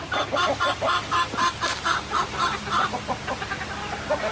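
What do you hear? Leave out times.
Backyard chickens clucking.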